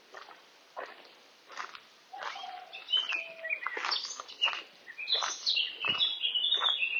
Soundscapes > Nature
Birds chattering to each other at the beck in Keighley, West Yorkshire
Morning, Field-recording, Bird, Birdsong, Nature, Birds, Peaceful